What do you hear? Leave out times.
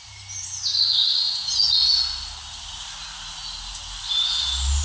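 Small songbird singing in phrases of fast chirps and rapid trills, with short pauses between them.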